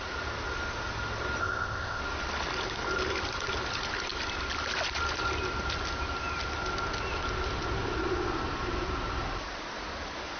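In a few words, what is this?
fish splashing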